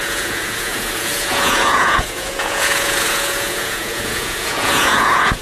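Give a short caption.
Kärcher Puzzi 8/1C spray extractor running with a steady whine and suction hiss as its upholstery nozzle is drawn over a cloth seat.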